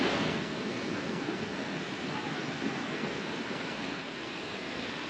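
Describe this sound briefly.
Steady rushing noise of sea surf and wind on an open beach.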